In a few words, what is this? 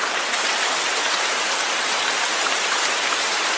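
rain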